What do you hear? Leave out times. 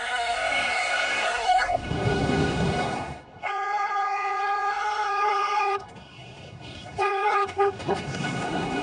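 Railway locomotive air horns sounding one after another.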